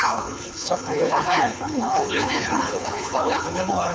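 Overlapping chatter of several children and adults talking and exclaiming at once, with high-pitched children's voices among them.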